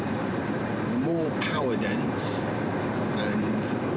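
Steady road and tyre noise inside the cabin of a moving car, with a few words of a man's voice about a second in.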